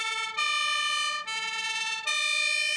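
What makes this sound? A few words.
siren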